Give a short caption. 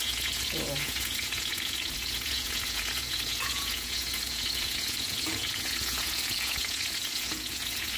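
Boneless chicken thighs frying in hot oil in a stainless steel skillet: a steady sizzle with fine crackling.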